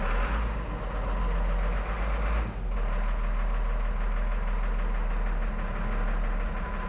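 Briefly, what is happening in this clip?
Caterpillar 950F wheel loader's Cat 3116 diesel engine running, freshly fired on its first start after a rebuild with a new camshaft and a replacement for a bent pushrod.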